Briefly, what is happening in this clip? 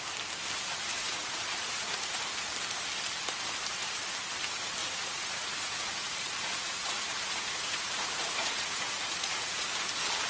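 Heavy rain falling steadily.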